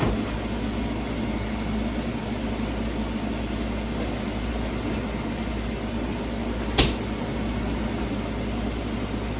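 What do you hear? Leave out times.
Steady machine hum with a low hiss. Two short clicks break through it.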